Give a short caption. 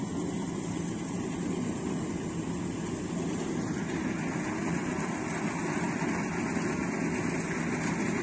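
Iseki rice combine harvester running steadily while cutting standing rice, its engine giving a continuous even drone.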